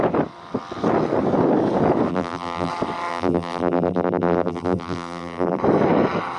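Christy 463 PC hovercraft's engines and propeller droning steadily, broken several times by loud bursts of gusty wind buffeting the microphone.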